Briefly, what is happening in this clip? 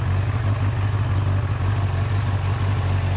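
Vehicle engine running steadily at low speed, a constant low drone heard from on board as it drives slowly over a grassy track.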